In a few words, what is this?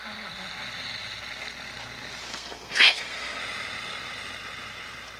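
packaging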